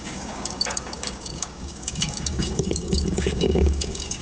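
Lit charcoal fire in a kettle grill crackling and popping with many irregular sharp snaps as the lid is lifted and smoke pours out, over a steady low rumble.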